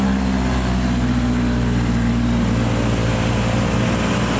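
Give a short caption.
Loaded Mitsubishi Fuso diesel truck engine labouring up a steep grade, its pitch rising and falling as it pulls through the gears.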